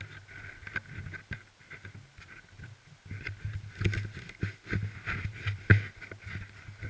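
Snowmobile engine running steadily as the sled rides over packed snow, with many irregular knocks and buffets over it. It gets louder about halfway through.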